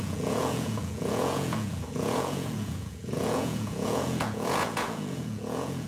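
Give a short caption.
Royal Enfield Interceptor 650's parallel-twin engine through an aftermarket full exhaust system, blipped repeatedly so the revs rise and fall over and over. It stays at low revs with a deep tone.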